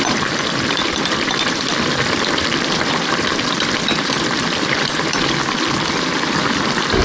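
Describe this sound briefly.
Shad in its sauce simmering on low heat in a stainless steel frying pan, a steady sizzle.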